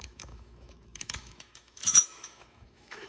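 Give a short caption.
A rusty gate chain rattling and clinking against a metal post as a brass snap hook is fastened, with scattered small clicks.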